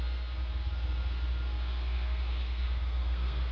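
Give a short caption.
A steady low hum runs unchanged throughout, with faint thin tones above it.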